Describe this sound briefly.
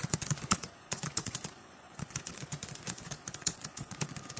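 Typing on a computer keyboard: runs of quick keystrokes.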